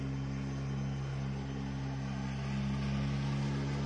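Outboard motor of an inflatable rescue boat running at a steady speed, a constant low hum over a steady rushing hiss.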